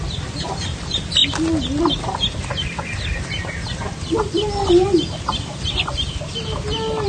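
Young chickens clucking faintly: three soft, drawn-out wavering calls, over a scatter of faint short high chirps.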